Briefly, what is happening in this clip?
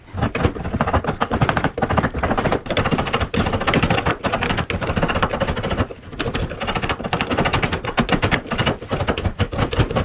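A wooden hatchet-handle blank clamped in a bench vise being shaped with a hand rasp.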